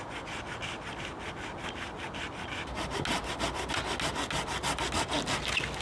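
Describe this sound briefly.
Hand saw cutting through a fallen branch in steady back-and-forth strokes.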